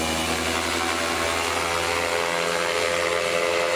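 Tandem paramotor's propeller engine running steadily at a constant pitch as the craft flies past.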